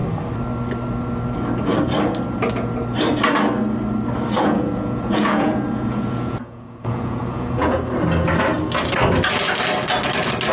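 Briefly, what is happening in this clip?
Bingo balls clacking. There are separate knocks as single balls are set into the holes of the Speed-O-Matic masterboard.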